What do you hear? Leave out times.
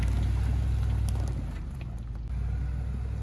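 Range Rover P38 crawling down a rocky lane: a steady low engine rumble with scattered clicks and cracks from stones and twigs under the tyres.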